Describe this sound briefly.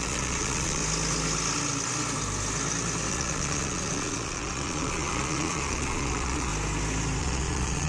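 Diesel engine of a loaded Isuzu six-wheel dump truck running and revving.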